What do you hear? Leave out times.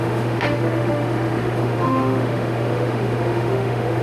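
Steady low hum of room machinery.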